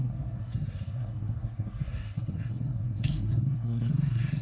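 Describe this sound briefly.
Insects chirring steadily in the background.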